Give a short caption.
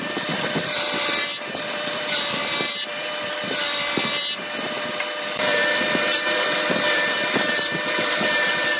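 Woodworking jointer running with a steady machine hum.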